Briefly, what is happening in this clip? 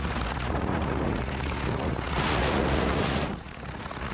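Steady rushing wind buffeting a helmet camera's microphone during a parachute descent under an open canopy.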